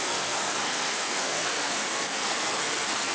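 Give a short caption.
Small waterfall cascading down a rocky face, a loud, steady rush of falling water with a hissy, high-pitched character.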